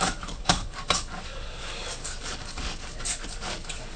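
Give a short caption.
Fillet knife working along a white perch on a cutting mat: irregular scraping and rasping as the blade slices through scales, skin and bone, with sharp ticks of the knife against the board.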